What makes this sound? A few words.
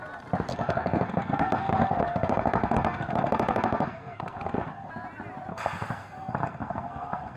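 paintball marker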